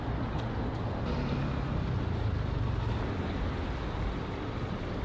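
City street traffic: a steady rumble of passing cars that grows a little louder midway.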